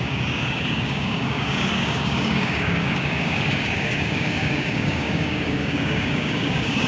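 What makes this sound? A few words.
ambient noise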